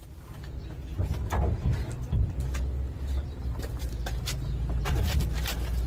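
Fading in from silence: scattered knocks, scrapes and crunches of shoes and knees on the rusted floor pan and debris as a man moves about inside a stripped car body, over a low steady hum.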